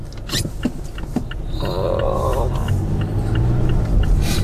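Inside a car cabin: the engine and tyre rumble grow louder about three and a half seconds in as the car pulls away and gathers speed, with a fast, even ticking over it.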